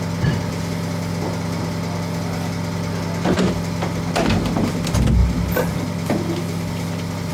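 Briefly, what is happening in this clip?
A steady low hum with a few scattered knocks and a dull thump.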